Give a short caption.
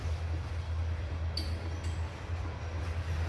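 Loaded coal hopper cars of a long CSX coal train rolling past with a steady, loud low rumble of wheels on rail.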